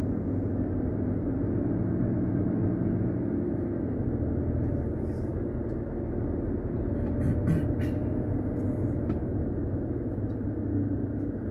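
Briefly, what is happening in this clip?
Heavy truck's diesel engine and tyre noise heard from inside the cab while driving at steady motorway speed, a continuous low rumble.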